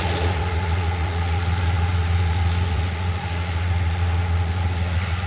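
CSX freight train rumbling steadily as it rolls past and away, with a faint steady tone running over the low rumble.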